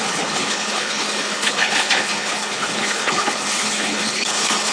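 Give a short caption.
Metal pipe clamps being fitted and tightened across a glued-up wooden tabletop.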